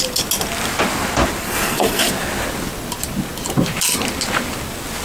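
Light, irregular clicks and taps of a small screw and tool on metal pistol parts as the nozzle block is screwed into an AAP-01 airsoft pistol, with sharper clicks about two and four seconds in.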